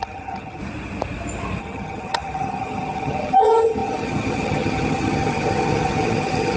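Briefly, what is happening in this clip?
Metro-North M8 electric multiple-unit train arriving at a station platform and braking to a stop.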